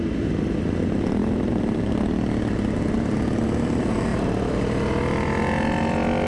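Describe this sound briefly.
Honda CBR1000RR-R inline-four sportbike engine running on the move under a steady rumble of road noise.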